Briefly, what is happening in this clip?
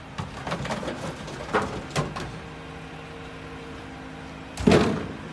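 Heil split-body rear-loader garbage truck idling steadily while recycling bins are tipped into its hopper: repeated crashes and clatters of bottles and cans falling in, with glass breaking and plastic bins knocking on the hopper edge.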